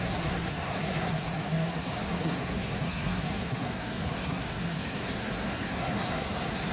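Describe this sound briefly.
Heritage railway train in motion: a steady, continuous rumble of running gear that does not rise or fall.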